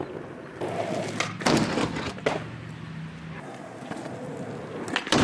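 Skateboard wheels rolling on street pavement, with sharp clacks of the board about one and a half seconds in. Near the end, a quick cluster of clacks as the board shoots away from the rider on a missed trick.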